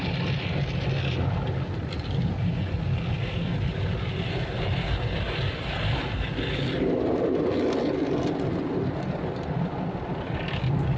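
Automatic car wash heard from inside the car: water and foam spraying against the windshield over the steady rumble of the wash machinery, with a louder rush about seven seconds in.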